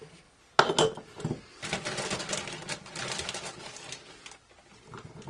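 Canning funnel and glass pint jars clattering as pieces of roast turkey are dropped into the jars: a sharp knock about a second in, then a spell of quick light clicking and rattling.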